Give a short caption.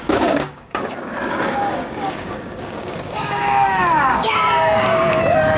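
Skateboard wheels rolling on asphalt and concrete, broken again and again by sharp pops and clacks as the board is snapped and landed.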